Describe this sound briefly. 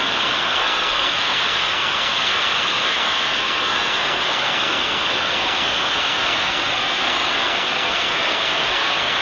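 Jet engine running steadily at power on a thrust test: a loud, even rush with a faint high whine held at a constant pitch.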